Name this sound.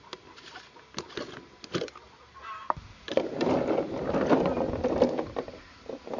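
rooster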